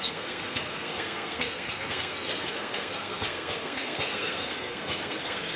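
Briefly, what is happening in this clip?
Automatic bucket filling and packing line machinery running: a steady mechanical rattle with many irregular sharp clicks and knocks.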